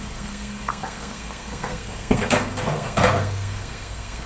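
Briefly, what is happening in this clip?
Cooking-pan clatter: a few light clicks.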